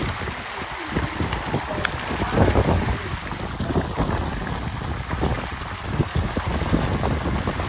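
A dense mass of pond fish thrashing and splashing at the surface as they take feed: a continuous patter of many small overlapping splashes, a little louder from about two seconds in.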